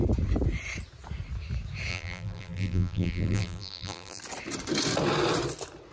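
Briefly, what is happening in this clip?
A children's slide with a plastic chute and metal tube frame being lifted and carried.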